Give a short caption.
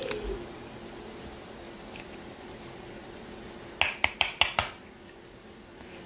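Eating sounds: scattered sharp clicks of utensils against a dish.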